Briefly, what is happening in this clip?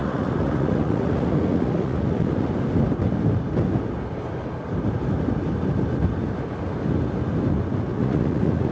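Yamaha YBR 125 motorcycle's single-cylinder four-stroke engine running steadily at cruising speed, mixed with wind and road noise on a handlebar-mounted camera.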